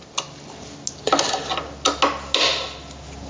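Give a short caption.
Scattered light clicks and taps of a 4 mm Allen wrench engaging and turning the button-head bolts of a rear brake master cylinder guard, final tightening, over a low steady hum.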